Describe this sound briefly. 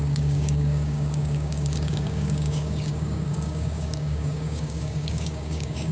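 Thin plastic grafting tape crinkling and ticking in irregular small clicks as fingers wrap and pinch it around a grafted water apple shoot, over a steady low hum.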